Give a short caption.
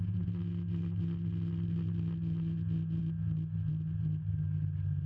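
Snowmobile engine running under way on a trail.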